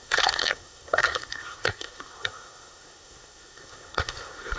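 Water splashing and knocks against the camera as it is swung close to the river surface, in several short, sharp bursts with quiet between.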